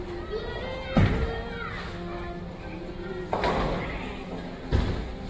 entree bowlingcentrum
entree bowling centre